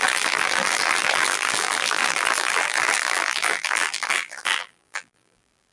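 Audience applauding: many hands clapping densely, thinning to a few last scattered claps about four and a half seconds in, then stopping.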